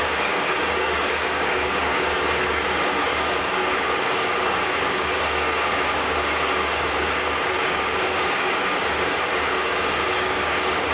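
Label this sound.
lathe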